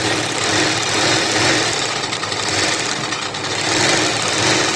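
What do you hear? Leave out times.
Electric sewing machine running at speed for machine embroidery, the fabric moved around in a hoop under the needle.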